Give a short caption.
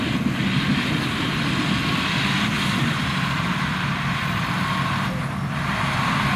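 John Deere 6155R tractor's six-cylinder diesel engine running steadily as it pulls a loaded grain trailer.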